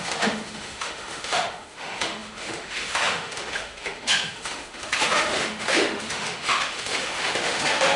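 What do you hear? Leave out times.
Inflated 260 latex modelling balloons rubbing and squeaking against each other as they are handled and twisted together, in irregular bursts.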